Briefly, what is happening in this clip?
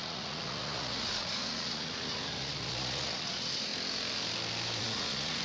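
Race car engines at full racing speed around an oval track, loud. The engine note swells and rises.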